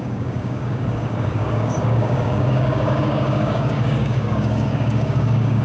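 Road traffic passing close by: the low, steady running of a motor vehicle's engine, growing louder about one and a half seconds in and staying loud.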